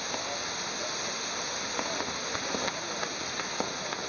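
Maltese ground firework (in-nar tal-art) spinning wheel burning, its gerbs giving a steady hiss with a few faint crackles.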